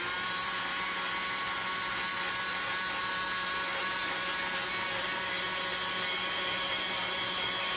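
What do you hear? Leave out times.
Carving chainsaw running at full throttle while undercutting a wood carving, a steady high pitch.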